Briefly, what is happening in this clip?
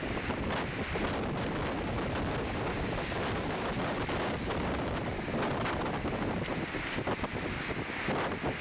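Tropical-storm wind gusting hard and buffeting the microphone: a loud, continuous rushing roar broken by frequent thumps of wind hitting the mic.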